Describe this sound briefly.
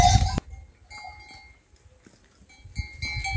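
Neck bells on a flock of sheep and goats, clanking and ringing unevenly as the animals move.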